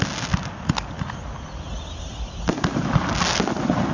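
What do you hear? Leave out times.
Aerial fireworks display: shells launching and bursting in quick succession, a continuous run of sharp bangs and cracks.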